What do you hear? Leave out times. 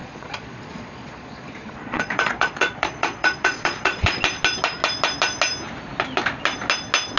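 Metal hammer tapping on the hard, charred shell of a fire-roasted stuffed coconut to crack it open.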